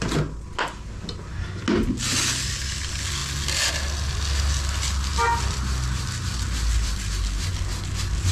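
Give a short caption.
Dry rice grains poured into a plastic basin and plastic and metal dishes handled, with a series of sharp knocks and clatters and a rustling hiss between them.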